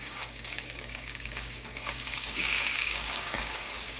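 Two eggs frying in a nonstick frying pan: a steady sizzle with light crackling that grows slowly louder.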